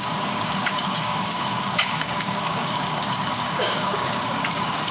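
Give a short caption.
Egg frying in oil in a pan on a gas stove, sizzling steadily with scattered small crackles. The kitchen range hood fan hums steadily underneath.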